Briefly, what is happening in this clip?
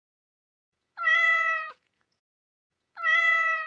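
A pig grunting.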